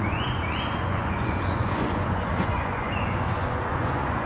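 Woodland ambience: a steady low background rumble with a few short rising bird chirps in the first second and a faint one later.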